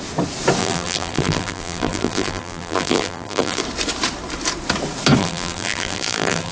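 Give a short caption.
Someone rummaging through a parked car's interior and a bag on its seat: irregular rustling, clicks and knocks of things being handled.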